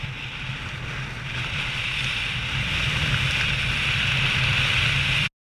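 Wind rushing over an action camera's microphone during flight under a parachute canopy: a steady noise that grows a little louder, then cuts off suddenly near the end.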